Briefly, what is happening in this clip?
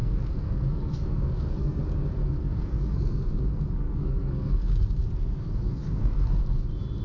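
Steady low rumble of a moving car's road and wind noise, with a few brief high tones.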